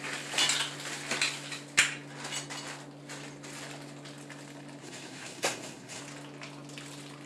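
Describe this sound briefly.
Plastic wrapping crinkling and rustling as small cradle parts are unwrapped by hand, with irregular clicks and clinks of hard plastic castor wheels and metal screws knocking together.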